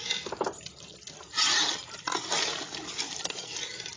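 A steel ladle stirring thick, wet mustard greens (saag) in a steel pot on the fire, with a few sharp clinks and a brief louder hiss a little before the middle.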